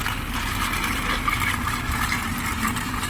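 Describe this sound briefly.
Steady low background hum and hiss, like a distant engine running, with a couple of faint ticks.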